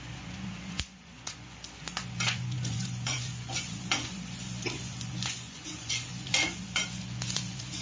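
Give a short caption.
Steel spatula stirring steamed ragi puttu through a fried onion-and-chilli tempering in a kadai, scraping and clinking against the pan at irregular intervals over a light sizzle.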